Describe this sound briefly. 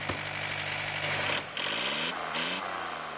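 Small geared DC motor of a homemade toy tractor whining.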